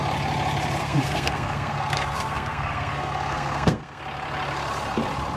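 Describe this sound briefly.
A truck engine idling steadily.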